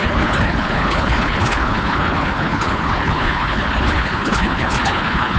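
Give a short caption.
Light rain falling, with irregular sharp ticks of drops striking close by, over a steady hum of distant city traffic.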